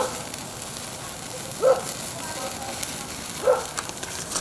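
Short ribs sizzling over a flaming charcoal fire on a Weber kettle grill, with light crackling. Three short calls, each rising then falling, about two seconds apart, are the loudest sounds.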